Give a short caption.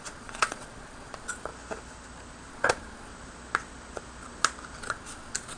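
Scissors snipping off the ends of paper strips.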